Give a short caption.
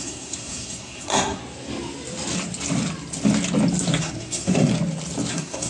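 Tap water running and splashing at a kitchen sink, with repeated sharp knocks and clatter of utensils.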